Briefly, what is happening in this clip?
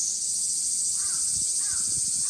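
Cicadas singing, a dense, steady, high buzz.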